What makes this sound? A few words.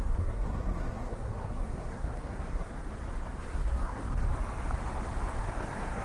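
fountain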